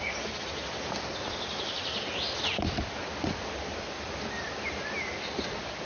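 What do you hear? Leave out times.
Rocks being set onto a dry-stacked stone wall.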